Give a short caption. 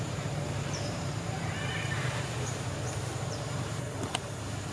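Forest ambience.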